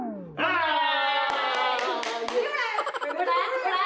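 Several people laughing, with a man clapping his hands about five times in the middle. A falling glide comes at the start.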